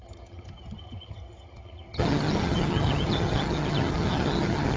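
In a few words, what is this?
seaside ambience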